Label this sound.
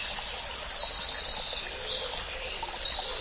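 water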